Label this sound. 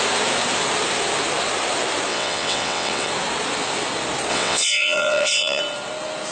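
temple bell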